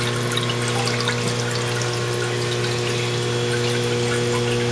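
Submersible pump running with a steady low hum, its outlet pouring a stream of water into a flood-and-drain tray with a continuous splashing trickle as the table floods.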